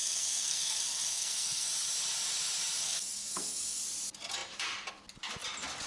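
HANDTEK Cut-40 plasma cutter hissing steadily as its arc cuts through a muffler's steel heat shield, then cutting off suddenly about three seconds in. Sheet metal then clanks and rattles as the cut shield is pulled away.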